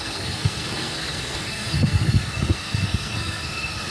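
Cordless drill with a mixing paddle running steadily in a large bucket of epoxy, a constant motor whine over a hiss, with a couple of low knocks about two seconds in.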